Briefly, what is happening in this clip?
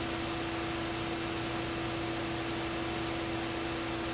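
Steady, unchanging hiss with a constant electrical hum and a held tone, carrying no sound from the game: the noise of a recording with no audio track.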